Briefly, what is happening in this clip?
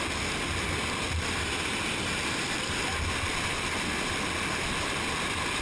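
Steady rush of shallow river rapids around a whitewater kayak, heard close to the water, with a few dull low thumps from paddling and the boat moving through the current.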